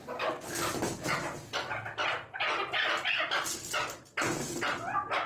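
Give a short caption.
Caged chukar partridges calling: a fast, rapid string of repeated notes that keeps going.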